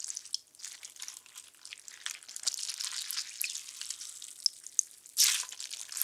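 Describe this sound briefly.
Softened gelatine sheets being lifted and squeezed out over a glass bowl of soaking water.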